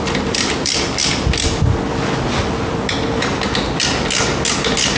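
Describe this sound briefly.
Ratchet wrench clicking in short bursts, with pauses between, while tightening the bolts of an engine's water pump.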